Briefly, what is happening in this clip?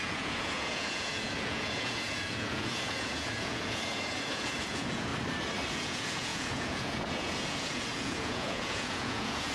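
Intermodal freight train passing close by at speed, its flatcars loaded with highway trailers: a steady, loud rumble and clatter of steel wheels on the rails, with a faint high squeal from the wheels.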